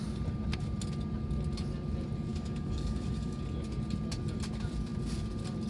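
Airbus A320 cabin noise while taxiing on the engines at idle: a steady low rumble with a thin constant tone above it. A few short sharp clicks are scattered through it.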